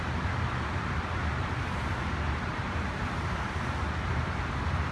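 Steady background room noise: a constant low hum with an even hiss over it, with no distinct strokes or clicks.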